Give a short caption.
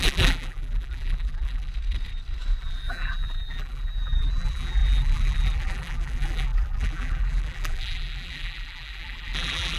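Wind rushing over a helmet-mounted GoPro's microphone during a freefall parachute jump, a steady rushing noise with a deep rumble.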